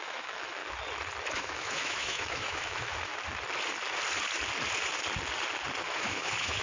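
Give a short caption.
Heavy rain hissing steadily onto a flat concrete roof and the water pooled on it, with splashes as bare feet jump and stamp in the shallow water.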